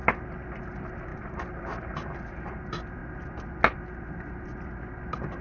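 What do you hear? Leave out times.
Wooden spoon knocking and scraping against a stainless steel pot while shrimp are stirred: irregular sharp clicks.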